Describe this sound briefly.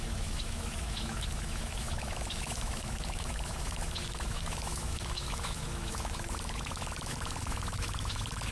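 Whopper Plopper topwater lure being reeled across the water, its spinning tail churning and plopping at the surface with a pouring, gurgling sound, over a steady low rumble.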